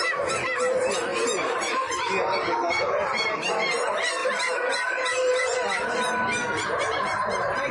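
A dense, unbroken din of many overlapping animal calls from the caged birds and puppies of a pet market, short rising-and-falling cries crowding one another at a steady level.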